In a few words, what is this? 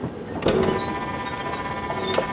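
metal cup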